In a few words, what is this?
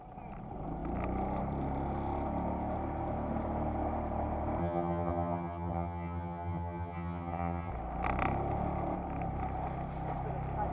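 outboard motor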